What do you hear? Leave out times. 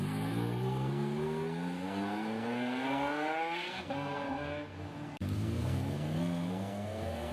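Several sports cars accelerate hard away from the spot one after another.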